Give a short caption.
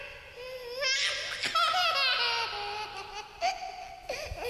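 A baby laughing, high-pitched, in repeated bouts with short pauses between them.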